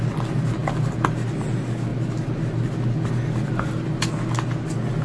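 Plastic spoon stirring thickening glue slime in a plastic tub, with scattered small scrapes and clicks against the tub, over a steady low hum.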